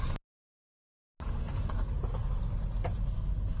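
Car cabin with the steady low rumble of engine and road noise as the car drives past a fire. Two faint sharp cracks come about two and three seconds in, likely asbestos-cement roof slate bursting in the blaze. The sound cuts out completely for about a second near the start.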